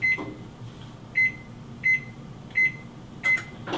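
Electric range oven control panel beeping five times as its touch keys are pressed to set the oven to preheat to 325°F, each beep short and high-pitched.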